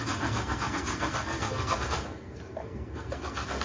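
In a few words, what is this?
coconut grater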